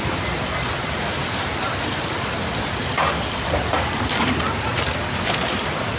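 Light clicks and knocks of cooking utensils and ingredients in a mixing bowl as cabbage is added to okonomiyaki batter, over a steady background hiss. One sharper knock comes about two and a half seconds in.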